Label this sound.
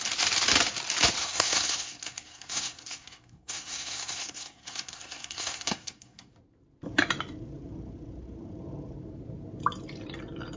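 water tap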